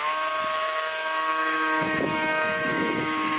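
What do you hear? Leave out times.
A homemade foam RC plane's propeller motor buzzing overhead as a steady pitched drone.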